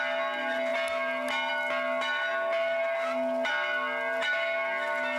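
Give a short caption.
Church bells ringing continuously, many strikes overlapping into a sustained ringing chord.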